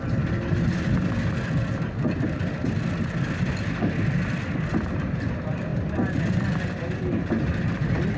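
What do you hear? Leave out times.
Steady running and road noise inside a city bus as it drives along between stops.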